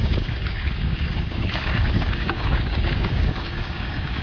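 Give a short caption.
Wind buffeting the microphone, with a mountain bike rattling and clattering as it runs fast over a rough trail.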